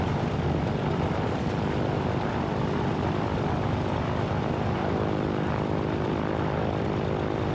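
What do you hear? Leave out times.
Propeller aircraft's piston engine running steadily with a constant drone.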